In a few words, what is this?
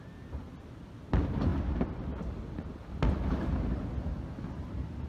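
fireworks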